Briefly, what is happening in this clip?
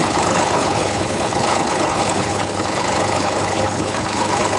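Myford lathe running a milling cutter in its chuck, cutting into a Dixon quick-change tool holder that is fed slowly by hand on the cross slide. Steady machining noise that does not change throughout.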